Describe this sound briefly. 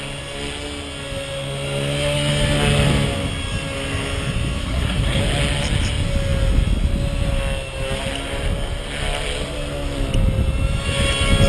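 Gaui EP200 electric model helicopter in flight: a steady motor and rotor whine that wavers slightly in pitch as it manoeuvres, with a low rumble coming and going underneath.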